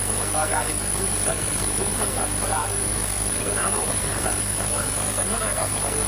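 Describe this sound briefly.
A man speaking over a steady low hum, with a thin high-pitched whine running underneath.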